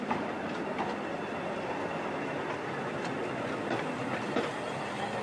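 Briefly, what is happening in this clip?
Narrow-gauge steam locomotive No 4 Palmerston and its carriages rolling slowly past, with a steady rumble and irregular sharp clanks and clicks from the wheels and running gear.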